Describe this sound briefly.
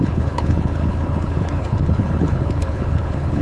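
Car stereo FM tuner giving hiss and crackle between stations as the frequency is stepped up, with a few sharp clicks over a steady low hum.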